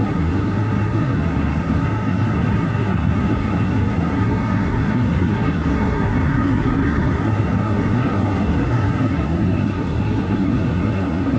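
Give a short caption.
Airbus A321's CFM56 turbofan engines during the climb-out after takeoff, heard inside the cabin over the wing.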